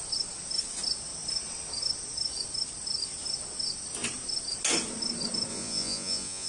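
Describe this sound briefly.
Insects chirping steadily in a high, even pulse, with a few sharp clicks over it.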